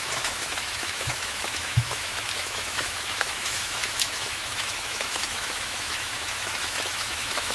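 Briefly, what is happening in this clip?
Steady forest rain falling, an even hiss of drops on leaves, with scattered sharp clicks.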